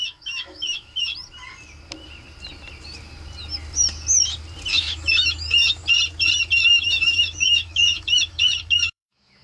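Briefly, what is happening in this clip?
A brood of ring-necked pheasant chicks and guinea fowl keets peeping.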